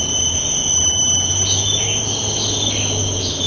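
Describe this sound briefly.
Mangrove forest insect chorus: several insects buzzing in steady high pitches at once.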